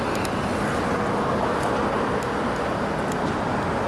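Steady city street traffic noise: a constant wash of passing cars.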